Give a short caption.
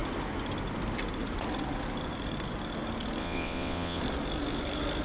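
Steady rush of riding noise from an e-bike in motion: wind on the microphone and tyres rolling on a paved path.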